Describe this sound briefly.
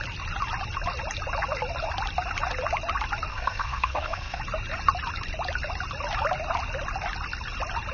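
Small stream trickling and babbling steadily.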